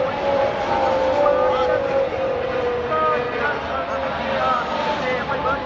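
Formula One car's engine note, a steady tone that slowly falls in pitch, with a circuit public-address commentator talking over it.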